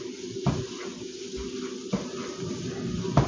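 Stir-fry of shredded vegetables in a frying pan: a soft sizzle while a wooden spatula stirs and tosses, knocking against the pan about four times.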